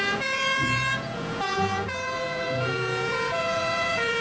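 Two-tone sirens of several fire engines in a convoy sounding together. Each steps between two pitches about every half second, so the tones overlap and keep changing, with a low engine hum beneath from about a second in.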